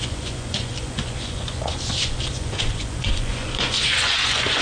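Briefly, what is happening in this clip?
Hands handling large sheets of cardstock on a cutting mat.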